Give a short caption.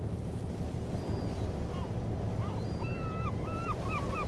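A fishing boat running through choppy sea.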